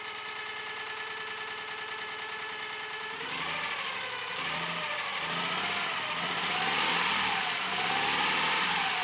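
Citroën 2CV AZU's air-cooled flat-twin engine running on its first start after years standing: steady idle for about four seconds, then the engine speed picks up and rises and falls unevenly.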